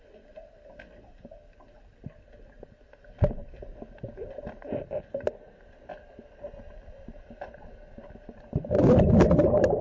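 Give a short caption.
Muffled underwater sound heard through a submerged camera.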